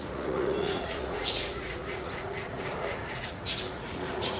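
Wet wheel woolly brush scrubbing around the lug nuts of an alloy wheel: a few short swishes, over a faint steady tone.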